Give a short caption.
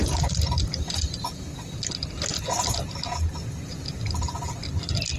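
Car interior while driving slowly over a rough street: a steady low rumble of engine and tyres, with frequent small clicks and rattles.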